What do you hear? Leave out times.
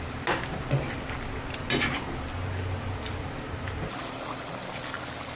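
Food cooking in a pan with a steady hiss, and a utensil clinking sharply against the pan now and then.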